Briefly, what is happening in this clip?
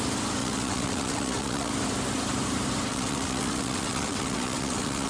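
A water bus's engine running steadily, heard on its deck: one unbroken low drone that holds the same pitch and level throughout.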